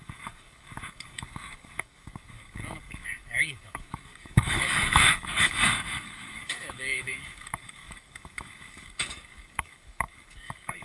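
Knocks and clatter as a horse is walked into a metal starting-gate stall, heard close on a chest-worn camera. About four seconds in, a sharp knock opens a loud burst of rattling and rubbing that lasts a second or two; faint voices are in the background.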